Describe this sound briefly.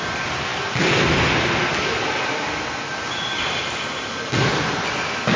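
Volleyball smacks echoing in a large gymnasium as balls are hit and bounce on the hardwood floor.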